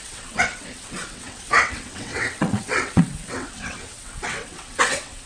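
Pigs in a pen giving short, rough calls, about ten of them at uneven intervals, the loudest near the start, about one and a half seconds in and about four and a half seconds in.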